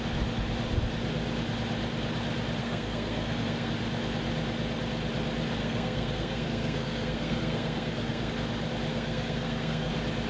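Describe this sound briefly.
2015 Infiniti Q70's 3.7-litre V6 idling steadily after a cold start, with a fast ticking and tapping from the top of the engine that the owner takes to be normal for this engine.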